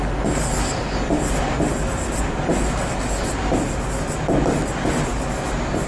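Marker pen writing on a whiteboard: a run of short, faint scratching strokes, one slightly louder about four and a half seconds in.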